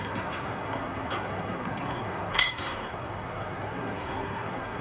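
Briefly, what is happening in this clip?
Metal spoons and forks clinking and scraping against ceramic plates as children eat.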